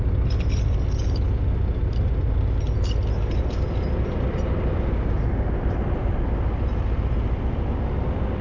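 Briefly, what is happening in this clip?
Case Vestrum CVX tractor's diesel engine running steadily, powering a Holzknecht HS850 cable winch, with scattered light clicks and rattles.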